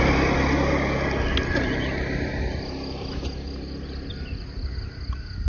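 A motor vehicle's engine hum fading away steadily as it moves off, while a steady, high insect drone comes up in the second half.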